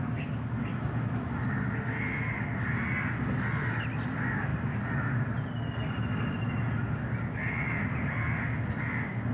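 A crow cawing in two runs of about four caws each, roughly two a second, one about one and a half seconds in and one near the end, over a steady low background hum.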